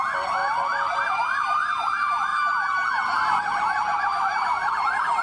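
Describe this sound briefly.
Several fire truck sirens sounding at once.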